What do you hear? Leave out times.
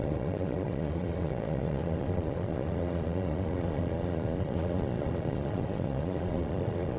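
Airliner cabin noise: the jet engines and airflow make a loud, steady roar with a constant hum, heard from inside the cabin as the plane climbs out after takeoff.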